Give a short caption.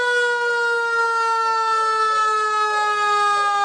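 Fire engine siren wailing, its pitch falling slowly.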